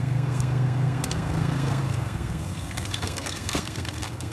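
Battered banana fritters sizzling and crackling in a wok of hot frying oil, the crackle getting busier about halfway through. A steady low hum sits under the first two seconds.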